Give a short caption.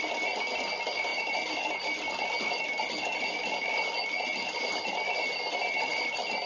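Many drinking-bird toys bobbing at once, their small clinks overlapping into a steady, dense jingling texture with a few high ringing tones held throughout.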